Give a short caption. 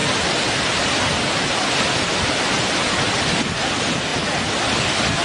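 Waterfall rushing over rock: a steady, even rush of falling water, with a couple of brief dips in level.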